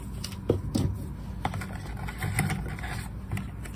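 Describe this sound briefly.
Cardboard box inserts and paper leaflets being handled and lifted out: irregular rustling, scraping and light clicks and taps.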